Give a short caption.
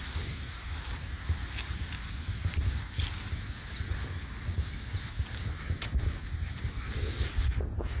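Footsteps on a paved rural path, with an irregular low rumble and a few sharp clicks scattered through.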